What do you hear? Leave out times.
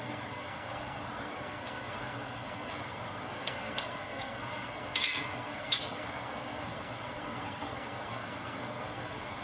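Metal spatula and spoon clinking and scraping against a stainless steel wok as stir-fried noodles are tossed, in scattered separate strikes.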